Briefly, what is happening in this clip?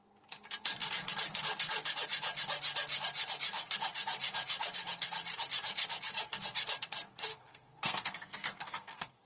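Hand file rasping back and forth across a metal slide casting held in a bench vise, cleaning up the rough casting.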